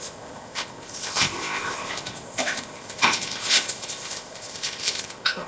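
Scattered light knocks and clicks of kitchen handling, a handful of separate taps at irregular times over a faint background hiss.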